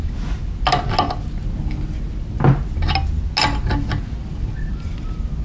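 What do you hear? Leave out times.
Wrench tightening the clamp bolt on a Harbor Freight mini lathe's tailstock: a few sharp metal clinks and clanks.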